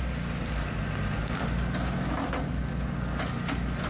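Side-by-side and towed Swisher rough-cut mower running steadily through brush, with repeated sharp snaps and cracks of sticks and brush breaking under the wheels and mower deck.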